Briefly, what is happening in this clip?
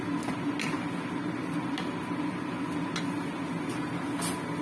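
Wooden spatula stirring a simmering curry in a nonstick wok.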